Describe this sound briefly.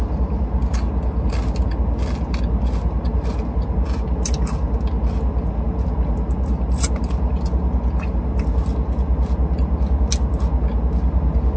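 Steady low rumble of a car's cabin, with scattered small clicks and taps from eating and handling a drink cup.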